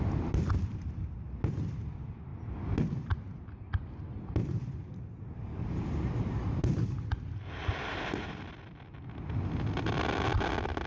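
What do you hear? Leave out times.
Aerial fireworks shells bursting overhead in a rapid, continuous run of sharp bangs, over a rushing, crackling haze of noise.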